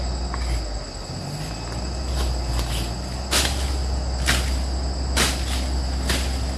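Steady high chirring of insects such as crickets, with six sharp knocks or clicks spread through it, roughly one a second.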